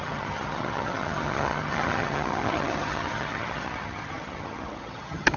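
A car going past: a steady rush of road noise that swells one and a half to two and a half seconds in and fades away, with a sharp click near the end.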